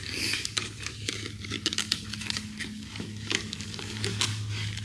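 Irregular crinkling and crackling of material being handled, over a steady low hum.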